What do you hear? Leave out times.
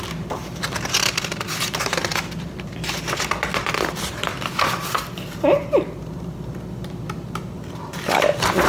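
Paper pages of a picture book being turned and handled: rustling and crinkling in several short bursts with quieter gaps between.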